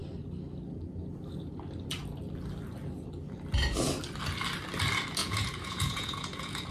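Sucking an iced drink up through a drinking straw: a slurping hiss that starts about three and a half seconds in and lasts about three and a half seconds, with small clicks through it.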